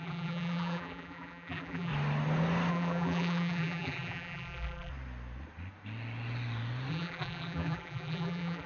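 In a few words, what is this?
off-road vehicle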